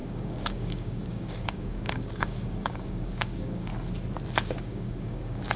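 A dozen or so sharp, irregularly spaced plastic clicks and creaks as a filled cap is screwed by gloved hands onto the plastic ram of a buried telephone-cable splice enclosure, over a steady low hum.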